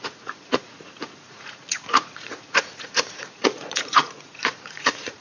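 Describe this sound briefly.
A person chewing and crunching food from a papaya salad meal, with many quick crunchy bites.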